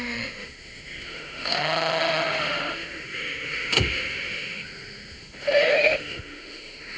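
A flock of sheep bleating, several quavering bleats one after another, the longest about one and a half seconds in, with a single sharp click about three and a half seconds in.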